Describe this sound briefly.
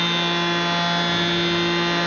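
Tormach PCNC 770 CNC mill's spindle driving an end mill through an aggressive roughing cut in an aluminium block: a steady, unbroken whine with a strong low hum, the spindle running at about 10,000 RPM.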